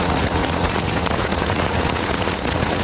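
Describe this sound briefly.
Triumph Bonneville parallel-twin engine running at road speed under steady wind rush on the microphone.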